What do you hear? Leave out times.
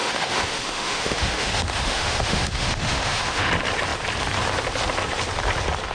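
Off-road wheelchair tyres rolling over a rough forest track.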